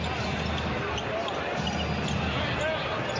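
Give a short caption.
Arena game sound from an NBA game: a steady crowd hubbub with a basketball bouncing on the hardwood court.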